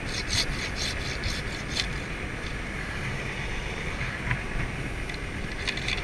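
Scraping and rubbing of a tree climber's body and gear against bark as he moves along the limbs: a quick run of short scrapes in the first two seconds, a couple more near the end.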